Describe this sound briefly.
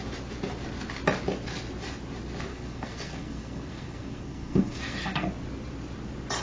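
Kitchen clatter from cooking: a string of short knocks, clinks and rustles from a pan, utensils and packaging, as dry food is tipped from a box into the pan.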